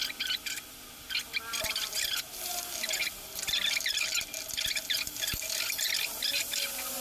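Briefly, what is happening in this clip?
A steel spoon scraping and stirring in a steel kadhai while onion and tomato sizzle in oil, with irregular crackles and faint squeaks of metal on metal; moong dal is stirred into the frying mixture.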